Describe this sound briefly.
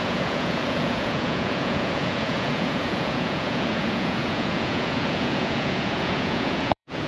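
Shoal Creek rushing steadily over shallow, rocky riffles.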